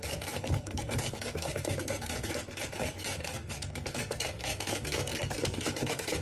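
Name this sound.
whisk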